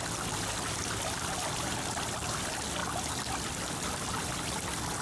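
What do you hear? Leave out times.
Water fountain splashing: water falls from the column and spills over the rim of a stone bowl into the pool below, a steady, unbroken splashing with many small drops hitting the water.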